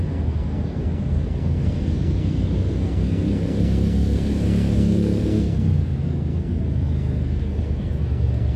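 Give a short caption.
Indistinct voices of players calling out across the field, heard over a steady low rumble.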